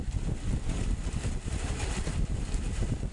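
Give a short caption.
Gusting wind of a severe thunderstorm buffeting the microphone in a rumbling roar, with rain hissing underneath.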